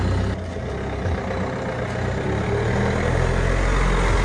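Steady low rumble of a vehicle's engine and road noise while driving, dipping briefly about half a second in and then slowly growing louder.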